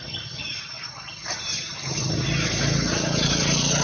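A motor vehicle passing: its engine hum and road noise swell from about halfway through and are loudest near the end.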